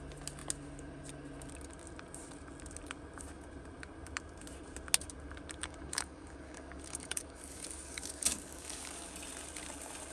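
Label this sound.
crinkling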